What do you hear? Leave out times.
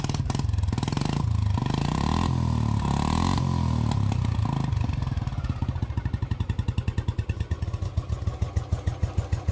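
Restored 1980 Royal Enfield Bullet's single-cylinder four-stroke engine running.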